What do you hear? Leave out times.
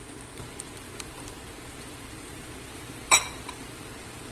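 A ladle knocking against an aluminium cooking pot of stir-fried rice noodles: a few light clinks.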